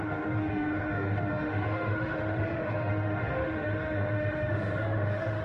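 Outboard engines of Super E racing runabouts running at racing speed as the boats pass close. A loud, steady, high-pitched engine drone with a slight waver in pitch.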